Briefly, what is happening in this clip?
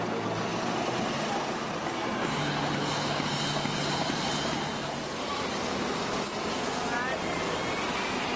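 Interior of a moving double-decker bus: steady engine and road noise.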